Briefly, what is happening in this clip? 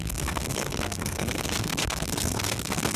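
Motorcycle riding along a road, heard from the rider's seat: the engine running under a steady rush of wind buffeting the microphone.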